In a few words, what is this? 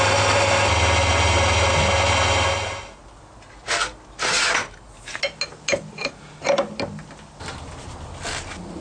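metal lathe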